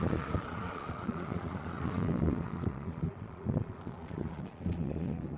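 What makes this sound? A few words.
wind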